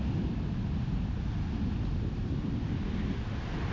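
Wind buffeting the microphone over the steady rush of ocean surf.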